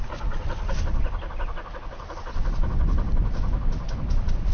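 A hunting dog panting rapidly close to the microphone, a quick even rhythm of several breaths a second.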